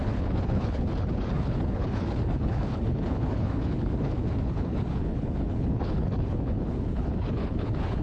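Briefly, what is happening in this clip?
Loud, steady wind rush over the microphone of a handlebar-mounted camera on a motorcycle moving at road speed.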